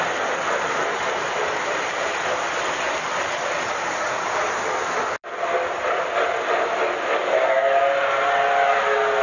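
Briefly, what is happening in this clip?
Lionel O-gauge model trains running on three-rail track with a steady rumble and wheel clatter.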